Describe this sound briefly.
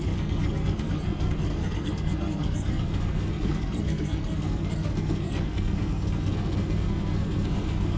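Stock car's V8 engine running steadily at low revs, heard loud from inside the cockpit as the car rolls slowly down pit lane.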